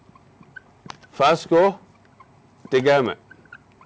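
A man speaking two short phrases with a wavering pitch, about one and a half seconds in and again about three seconds in, with pauses between.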